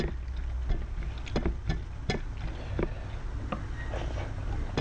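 A person chewing and eating idli, sambhar and rice close to the microphone: irregular wet smacks and clicks, about two a second, over a steady low rumble.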